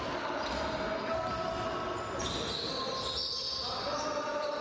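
Basketball being dribbled on a hardwood-style gym floor during play, with sneakers squeaking and players calling out in the hall.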